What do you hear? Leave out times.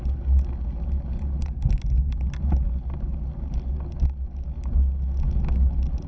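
Heavy low rumble of wind and vibration on a handlebar-mounted GoPro Hero 3 as a 2017 Fuji Jari 1.5 cyclocross bike rolls over rough dirt. Frequent small clicks and rattles of the bike over the bumps run through it.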